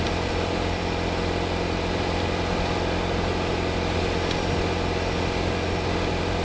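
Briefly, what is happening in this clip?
Motorcycle engine running at a steady cruise on the road, with wind and road noise.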